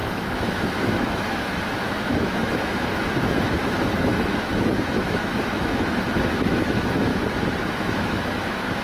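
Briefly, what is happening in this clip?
Car driving and picking up speed.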